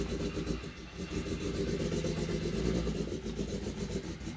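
BMW E46's engine running, heard from inside the cabin, as the car pulls away on a freshly installed Tilton clutch. The engine sound dips briefly about a second in, then holds steady.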